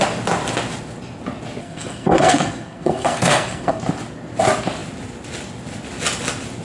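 Plastic cling wrap crinkling and rustling as it is handled: scattered irregular crackles, the loudest about two and a half and three and a half seconds in.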